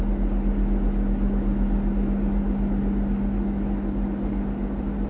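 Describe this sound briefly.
A steady low hum with a constant droning tone that slowly grows fainter.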